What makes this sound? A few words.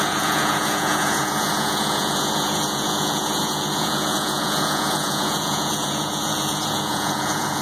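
wood chipper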